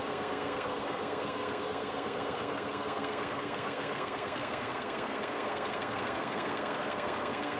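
Tractor engine running fast, its exhaust a rapid, even staccato of firing beats.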